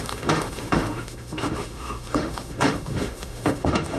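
A utensil knocking and scraping against a heavy-bottomed pot while thick churro dough is stirred and pre-cooked over low heat. There are irregular sharp knocks about every half second as the stiff flour paste is worked.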